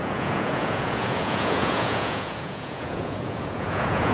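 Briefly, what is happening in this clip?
Heavy sea surf.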